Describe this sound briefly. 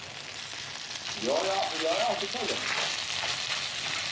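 Meat sizzling and crackling in a frying pan: a steady hiss with fine pops.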